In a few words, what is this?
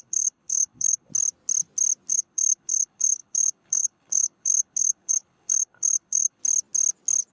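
cricket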